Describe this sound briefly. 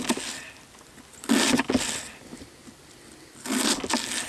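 Chef's knife dicing a white onion on a wooden cutting board.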